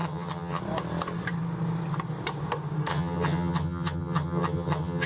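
Cleaver chopping crispy roast pork on a wooden chopping board: sharp knocks, about two to three a second, unevenly spaced. A low droning hum runs underneath, its pitch sagging and then rising near the end.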